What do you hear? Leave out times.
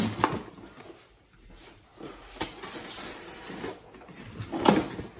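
Cardboard packaging being handled: a boxed brake rotor taken out of its shipping carton and its tape seal pulled off.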